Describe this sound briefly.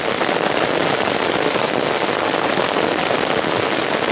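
Heavy rain pouring steadily onto a waterlogged path, grass and a flooded field: a dense, even hiss of drops splashing.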